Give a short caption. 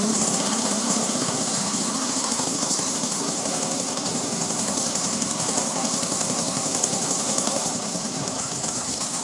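Ragwing Stork ultralight's propeller engine running fast and steady.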